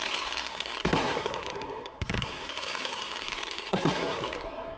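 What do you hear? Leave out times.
Winda Triple Threat 500-gram consumer firework cake firing.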